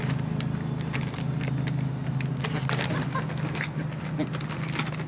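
White ibises pecking stale popcorn off the ground: irregular sharp clicks and ticks of their bills, with a louder click about two and a half seconds in, over a steady low hum.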